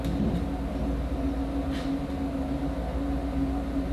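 A steady low mechanical room hum, with a few light ticks and a soft knock, the first about a quarter second in and another about two seconds in.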